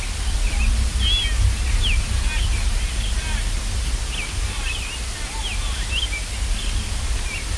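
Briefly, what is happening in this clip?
Steady low wind rumble on the microphone, with many short, high chirps of birds scattered throughout.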